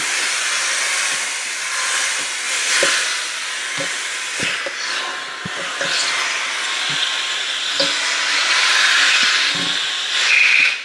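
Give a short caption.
Handheld hair dryer blowing on long natural hair, a loud steady rushing hiss with a faint motor whine.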